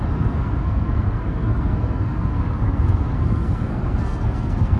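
Steady interior noise of a 1995 Mercedes-Benz E320 (W124) cruising at about 60 mph on cruise control: a low road and tyre rumble with the engine's hum underneath, heard from inside the cabin.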